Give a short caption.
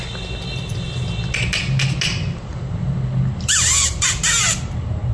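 Pomeranian puppy yapping.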